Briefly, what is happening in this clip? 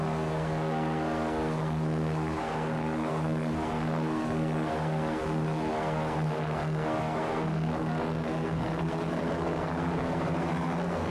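Airboat's engine and air propeller running loudly and steadily at speed, a continuous low drone whose pitch wavers slightly.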